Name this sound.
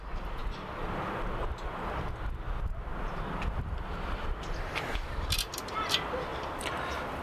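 background rumble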